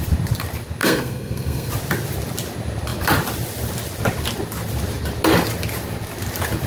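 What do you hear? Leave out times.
A small cardboard box being handled and opened by hand.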